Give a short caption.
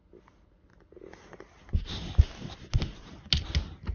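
Pit bull puppy sniffing and nosing close to the microphone.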